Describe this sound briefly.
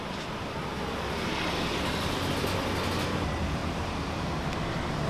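Steady street traffic noise, swelling briefly as vehicles pass.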